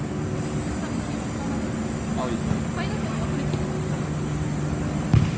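Steady low hum with faint distant shouts, then a single sharp thud near the end as a futsal ball is kicked.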